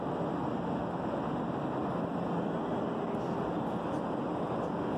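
Steady, even rushing noise of ball-mill machinery running, with a faint low hum under it.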